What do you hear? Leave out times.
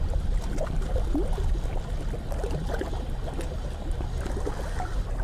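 Small waves lapping and trickling at a rocky shoreline, under a steady low rumble of light wind on the microphone.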